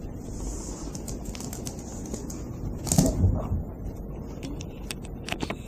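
A Yorkshire terrier's claws clicking and scrabbling faintly on a hardwood floor as it dashes about. There is a soft thump about two and a half seconds in as it jumps up onto the couch.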